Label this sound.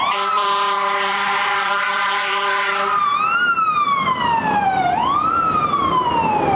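fire truck siren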